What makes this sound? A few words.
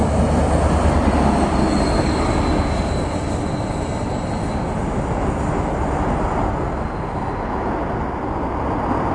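train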